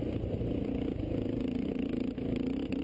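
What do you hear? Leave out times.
Onboard sound of a desert race vehicle's engine running hard at speed.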